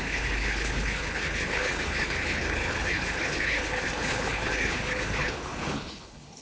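Steady motor rumble with a hum, fading away about five and a half seconds in, with a few faint clicks over it.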